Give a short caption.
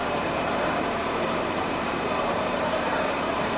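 Fire engine running steadily, a constant mechanical drone with a steady hum.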